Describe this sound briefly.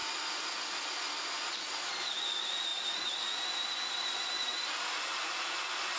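DeWalt 18V cordless drill turning a twist drill bit into a sheared bolt left in a threaded hole, drilling it out.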